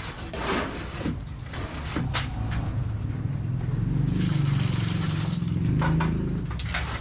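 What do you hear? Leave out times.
Concrete of cement, sand and gravel being poured from buckets into beam forms and spread: repeated scrapes, knocks and gravelly crunching over a steady low hum.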